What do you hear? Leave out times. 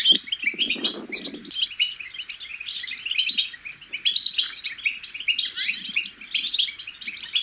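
European goldfinches babbling: a fast, unbroken stream of high twittering chirps and trills.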